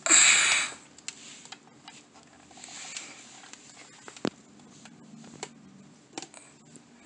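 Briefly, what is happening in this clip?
Crinkling and rustling of a plastic-and-foil package of 3M mounting tape being handled.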